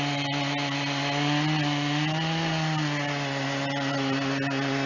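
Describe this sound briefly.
Stihl MS 880 two-stroke chainsaw with a 105 cm bar, running flat out under load as it rips lengthwise through an oak log in a chainsaw mill: a steady, loud engine note over the hiss of the chain cutting. The pitch sags briefly and recovers a few times as the load on the chain changes.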